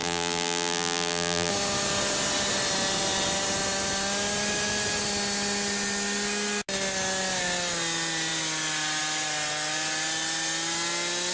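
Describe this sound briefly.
Cutters Edge rescue saw with a Bullet Blade, its two-stroke engine held at full throttle while cutting through a tarred roof.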